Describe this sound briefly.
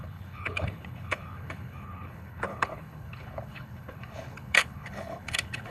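Plastic clicks and knocks from a hand-turned 3D printed gearbox as its shifter is worked toward third gear, its dog clutches and herringbone gears clicking at irregular moments.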